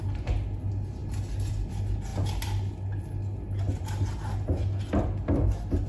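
A kitchen knife slicing and scraping along a whole fish's backbone to cut a fillet away, with soft rasping strokes and a few small knocks of the blade on a plastic cutting board, the sharpest a little after five seconds in.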